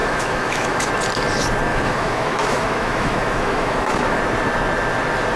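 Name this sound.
matcha whisk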